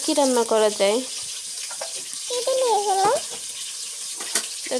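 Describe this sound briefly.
Green paste sizzling in hot oil in an aluminium pan as it is tipped in from a cup, a steady frying hiss throughout.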